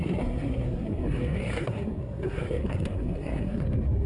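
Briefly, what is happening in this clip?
Wind on the microphone over water lapping against the side of a small fishing boat, with a few faint knocks.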